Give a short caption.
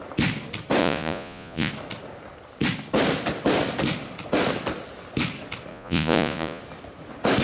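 Golden Black Hole compound firework battery firing.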